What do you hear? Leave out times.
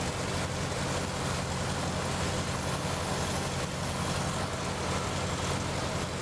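Heavy engine idling at a steady speed, a constant low drone that never changes pitch.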